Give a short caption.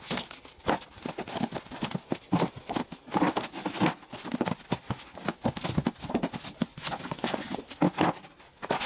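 Books being handled, lifted out of a plastic laundry basket and set onto shelves: a steady run of knocks, taps and rustles.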